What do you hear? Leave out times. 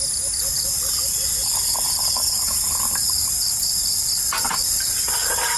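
A steady, high-pitched chorus of insects.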